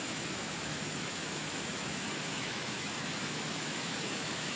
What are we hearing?
Soundscapes > Nature
Quiet Autumn woods soundscape October 2025 Oakwood
A very quiet soundscape recorded on early October of 2025 in the Oakwood Bottoms area of southern Illinois. Hope you enjoy this serene autumn scene. Equipment- SONY PCM D-100 using its built-in Cardioid microphones in X/Y configuration.
Autumn, Birds, Forest, Serene, Wind, Woods